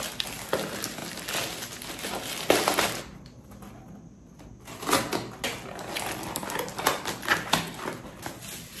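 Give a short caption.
Packaging crinkling and rustling in irregular bursts as an umbrella is unwrapped.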